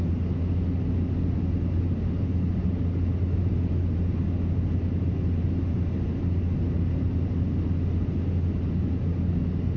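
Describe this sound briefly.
Steady drone of a fixed-wing aircraft in flight, heard from on board: a deep, even hum with a faint high whine.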